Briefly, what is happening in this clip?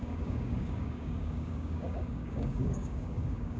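Semi-truck running at highway speed, heard from the cab as a steady engine and tyre rumble.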